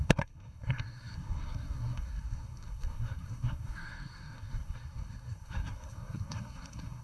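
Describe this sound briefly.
Low rumbling noise from the kayak and the rod being handled while a bass is played on rod and reel.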